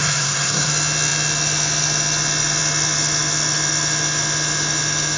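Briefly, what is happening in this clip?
Small electric liquid-circulation pump running steadily, a mechanical hum layered with several constant whining tones.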